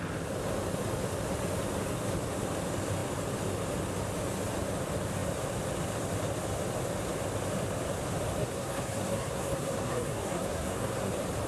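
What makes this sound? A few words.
propane burner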